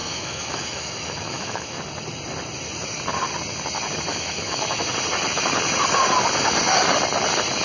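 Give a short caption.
Freight train wagons rolling past on the track: a steady noise of steel wheels on rails, with a few faint, brief squeals.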